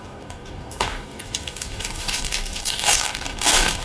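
Foil wrapper of a Bowman baseball card pack crinkling as it is handled and torn open. There is a click about a second in, and the loudest rip comes near the end.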